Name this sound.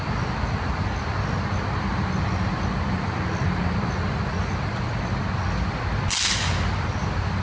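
air rifle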